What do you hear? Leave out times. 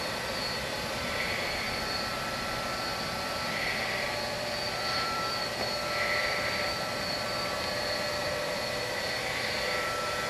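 Sharp SV-2412 CNC vertical machining center running under power.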